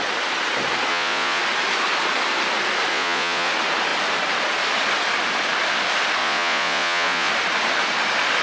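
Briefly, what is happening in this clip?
Row of small fountain jets splashing in a shallow pool.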